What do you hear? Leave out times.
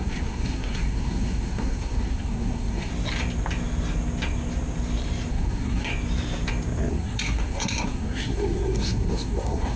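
Small metal clicks and rattles of a mortise lock body and its hardware being handled and fitted into a steel gate.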